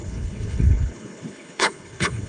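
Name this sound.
spoon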